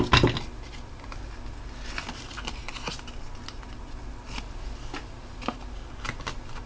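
Paper and card being handled by hand on a desk: faint rustles and light taps, the loudest about half a second in.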